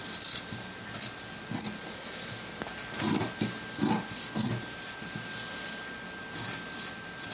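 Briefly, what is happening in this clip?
Fabric scissors cutting through doubled dress fabric.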